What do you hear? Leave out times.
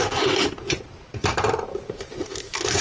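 Shrink-wrap plastic being opened and torn off a cardboard craft-kit box.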